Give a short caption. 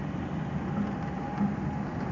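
Car engine and road noise heard from inside a moving car.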